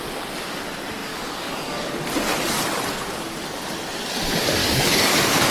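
Small sea waves washing over a shallow stony shore, swelling louder in the last second and a half as a wave breaks into foam.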